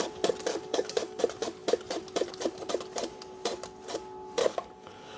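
A potato being sliced thin on a mandoline slicer, pushed back and forth over the blade in a quick even rhythm of about four clicking strokes a second, with a steady hum underneath.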